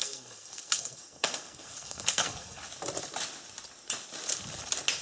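Dry leaves and twigs crackling and snapping underfoot and against the body as someone pushes through dense undergrowth: a string of sharp, irregular cracks over a steady rustle.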